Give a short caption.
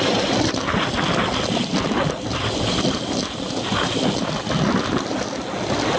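Wind buffeting the microphone on a road bike ridden at race pace, over a steady rush of tyre and road noise. Irregular knocks and rattles come from the bike over the pavement.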